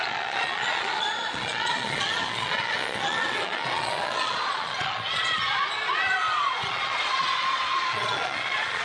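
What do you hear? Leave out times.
Live basketball game sound in a gym: a ball being dribbled on the hardwood court, many short squeaks of sneakers, and indistinct voices of players and spectators throughout.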